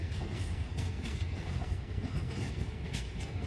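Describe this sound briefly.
Loaded container freight wagons rolling steadily past at close range: a continuous low rumble of steel wheels on rail, with light clicking of the wheels over the rail joints.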